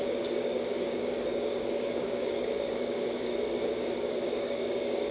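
Steady low hum and hiss of room tone, with a few faint unchanging tones underneath and nothing else happening.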